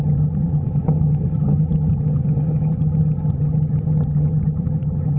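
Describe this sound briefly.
Steady low rumble of wind and road vibration from a bicycle riding along a paved path, with no sharp sounds standing out.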